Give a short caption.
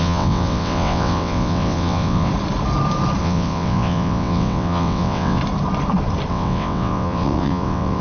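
Pot of water at a rolling boil with glutinous rice balls cooking in it, a steady bubbling hiss.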